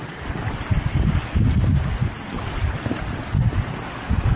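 A fast, strong river current rushing and churning past a concrete culvert outlet in a steady hiss. Irregular low rumbles on the microphone sound through it.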